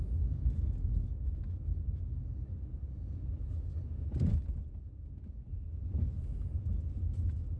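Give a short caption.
Low, steady road and engine rumble of a moving car heard from inside its cabin, with a few short knocks from time to time.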